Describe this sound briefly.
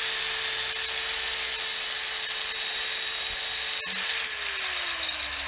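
DeWalt DWC860W hand-held wet/dry tile saw with a diamond blade, running at full speed as it cuts through glass tile.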